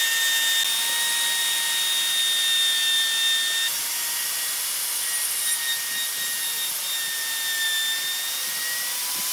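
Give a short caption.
Electric plunge router running at high speed, its straight bit cutting a groove into a wooden board: a steady high whine over a hiss of cutting.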